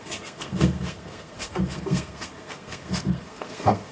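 A paintbrush stroking across a canvas in a few short, soft scrubbing strokes, about one a second.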